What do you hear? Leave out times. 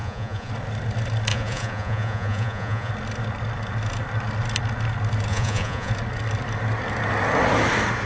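Steady low wind rumble and road noise on the microphone of a moving bicycle.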